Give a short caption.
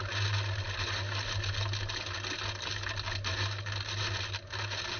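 Strong wind rushing over a tornado probe's microphone, a steady roaring noise after the tornado's passage.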